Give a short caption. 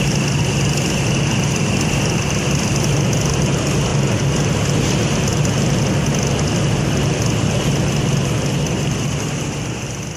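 Drilling-waste processing machinery running.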